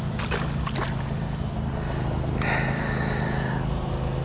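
Steady low motor hum with a few fixed tones running underneath. About half a second in comes a short splash as a small crappie is dropped back into the river. Near the middle there is a brief high whine lasting about a second.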